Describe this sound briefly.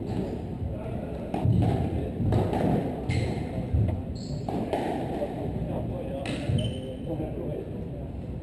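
Squash rally.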